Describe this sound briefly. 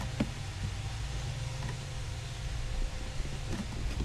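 Metal clicks from long-nose pliers working a spring hose clamp.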